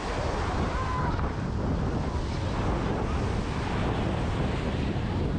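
Wind noise on the microphone over the steady wash of sea surf.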